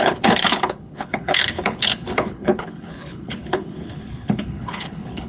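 Ratcheting combination wrench clicking as it tightens a bolt on the car's underbody, in quick runs of clicks that thin out in the second half.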